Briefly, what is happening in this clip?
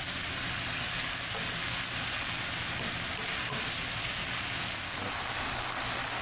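Chicken, sausage and sliced vegetables sizzling in a frying pan, a steady hiss.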